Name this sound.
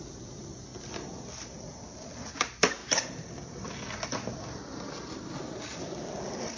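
skateboard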